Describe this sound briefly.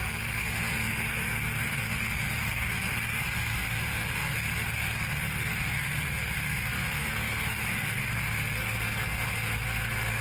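Maule M4 floatplane's piston engine and propeller running steadily in level cruise flight, with the rush of airflow, heard from a camera mounted under the wing tip.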